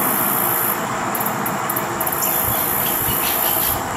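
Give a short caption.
Outdoor ambience of insects chirring at a high pitch, stopping and starting, over a steady hiss.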